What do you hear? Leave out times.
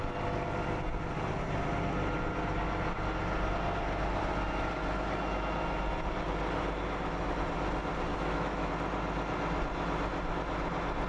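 Heavy tow truck's engine running steadily and loudly, with a steady whine over its low rumble.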